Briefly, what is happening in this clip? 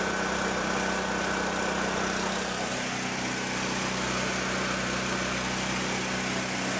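Harbor Freight portable generator's small engine running steadily, its note shifting slightly a couple of times. It is barely loaded by the idle 220 V TIG welder plugged into it.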